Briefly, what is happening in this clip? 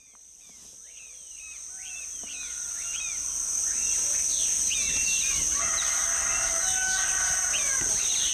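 Rural outdoor ambience of many birds chirping in quick repeated calls over a steady high-pitched whine.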